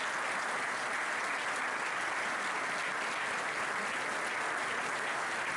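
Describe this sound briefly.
Large audience applauding steadily in a lecture hall, a dense even clapping that holds without fading.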